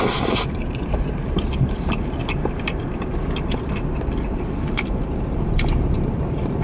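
A person slurping a mouthful of fettuccine noodles in one loud burst of under a second, then chewing close to the microphone with scattered small wet clicks and smacks.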